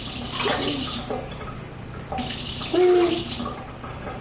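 Kitchen faucet running water into a measuring cup, in two spells of about a second each with a short pause between.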